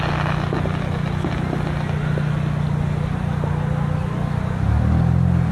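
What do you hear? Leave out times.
Distant fireworks.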